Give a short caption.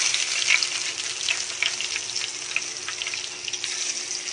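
Whole dalagang bukid (redbelly yellowtail fusilier) sizzling and crackling in hot oil in a frying pan, with a few light clicks.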